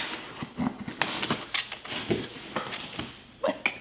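Packing tape being picked at and torn off a cardboard shipping box: a string of short rips, rustles and scrapes, with a few brief grunts of effort.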